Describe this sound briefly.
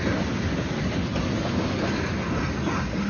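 Freight train cars rolling past close by: a steady rumble and clatter of steel wheels on the rails.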